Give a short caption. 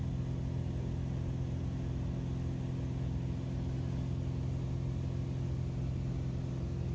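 Single-engine Cessna's piston engine and propeller droning steadily, heard inside the cabin.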